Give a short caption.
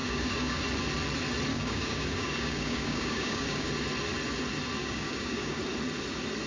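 Space Shuttle solid rocket booster burning during ascent, picked up by a camera mounted on the booster: a loud, steady rumble with no breaks. The booster is late in its roughly two-minute burn.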